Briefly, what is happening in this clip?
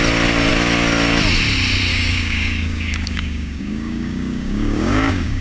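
2016 Can-Am Renegade 850 ATV's V-twin engine through a Yoshimura exhaust.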